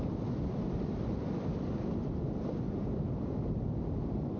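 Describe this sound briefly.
Breaking surf and foamy wash in shallow water, a steady rush with the hiss swelling as each wave rolls in, while strong wind buffets the microphone with a low rumble.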